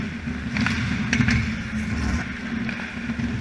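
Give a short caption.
Ice hockey game sounds: skate blades scraping and hissing on the ice, with several sharp clicks of sticks and puck scattered through, over a steady low hum.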